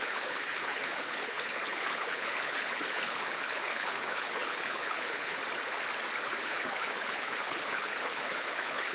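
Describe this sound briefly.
Swift mountain river, the Matter Vispa, rushing steadily over rocks.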